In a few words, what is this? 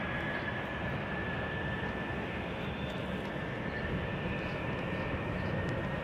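jet engine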